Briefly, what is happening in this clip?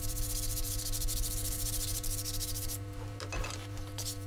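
Juniper spatula pressed against a lathe-mounted abrasive sanding disc, giving a rough sanding hiss in stretches with short breaks, over the steady hum of the lathe motor.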